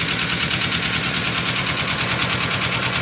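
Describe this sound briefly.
A passenger boat's inboard engine running steadily at cruising speed, heard on board under the boat's canopy, with a rapid, even pulsing that does not change.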